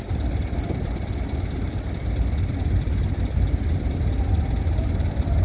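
Low, steady rumble of ship diesel engines, the tugboat and the vessel's own engines working as she is moved off the berth.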